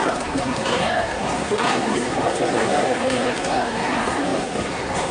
Rue Jules Joffrin, Saint-Denis, France - Side of Covered Market, Saint Denis
This recording is one of a series of recording mapping the changing soundscape of Saint-Denis (Recorded with the internal microphones of a Tascam DR-40).
27 May, 11:00